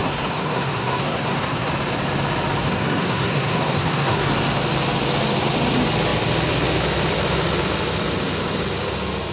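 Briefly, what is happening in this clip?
Street-sweeping truck at work: its engine running under a steady hiss from the rotating brush and water spray.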